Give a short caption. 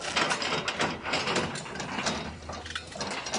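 Caterpillar 320D L tracked excavator's diesel engine running steadily under hydraulic load, with repeated clanks, knocks and creaks as its bucket digs at and prises out a tree root.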